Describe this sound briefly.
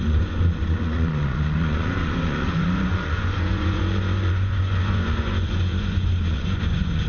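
Bomber-class stock car's engine racing at full throttle, heard loud from on board the car.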